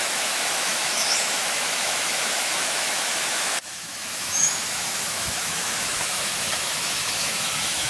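River water rushing steadily past, an even hiss that breaks off abruptly about halfway through and then comes back.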